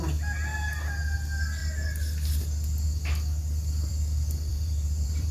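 A rooster crowing once, one long held call of about two seconds near the start, over a steady insect drone.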